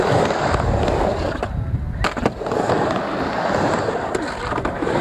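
Skateboard wheels rolling and grinding on a ramp, a steady rough rumble, with two sharp clacks of the board about two seconds in.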